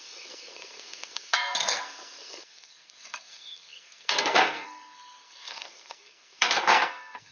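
Metal cookware or utensils clanking three times, each strike ringing briefly, a few seconds apart.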